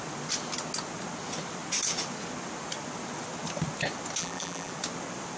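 Irregular small clicks and taps of hand tools working on a small engine's valve gear, as the valve lash is checked with feeler gauges and the adjuster nuts are snugged down. A louder knock comes about one and a half seconds in and two sharper knocks around three and a half seconds in.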